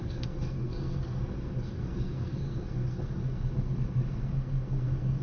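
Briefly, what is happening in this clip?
Car driving at road speed, heard from inside the cabin: a steady low drone of engine and tyre noise.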